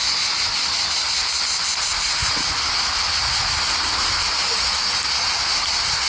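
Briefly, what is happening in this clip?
Insects chirring in a steady high-pitched chorus, with an uneven low rumble of wind on the microphone underneath.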